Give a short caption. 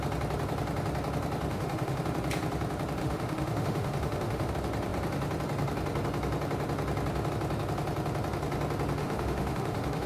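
CNY E900 computerized embroidery machine stitching a design: a rapid, steady run of needle strokes with the hoop carriage stepping, on a test run after a mainboard replacement that shows the machine working again.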